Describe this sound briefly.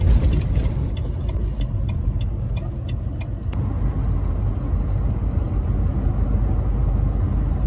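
Steady low rumble of a truck's engine and tyres, heard from inside the cab at highway speed.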